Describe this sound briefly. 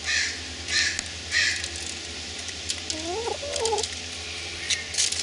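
Backyard hens (buff Orpingtons and black Australorps) clucking a few times, short calls that glide up and down, while their beaks tap quickly and repeatedly as they peck grain from an open hand.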